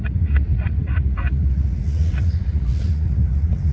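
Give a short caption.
A string of Canadian Pacific diesel-electric road locomotives (SD70ACu, SD60-3 and ES44AC units) rolling slowly past, their engines a steady low rumble. Sharp clicks and knocks come in groups over it.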